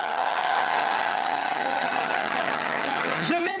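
Audience applauding and cheering: dense, steady clapping with a few voices calling out over it. Speech starts again near the end.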